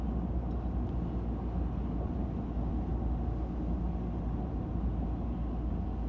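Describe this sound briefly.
Steady low rumble of road and engine noise inside a moving car's cabin on a highway.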